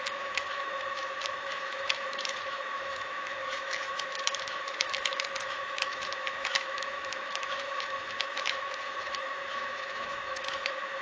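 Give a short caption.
Plastic Rubik's cube being turned by hand.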